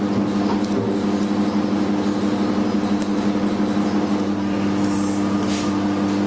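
Steady electrical machine hum, a low drone with two strong steady tones, from kitchen equipment such as a motor or compressor running. A few faint light clicks and a soft rustle from handling lids and labels come about four and a half to five and a half seconds in.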